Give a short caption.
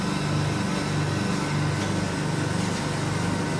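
Vacuum RF roller body-contouring machine running during treatment: a steady motor hum with a fast, regular pulsing, and a thin steady whine over it.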